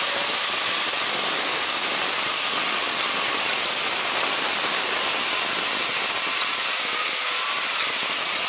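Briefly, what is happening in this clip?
Pneumatic right-angle die grinder with a small abrasive disc running steadily against a steel rack frame: a continuous hissing whine of spinning disc and exhausting air.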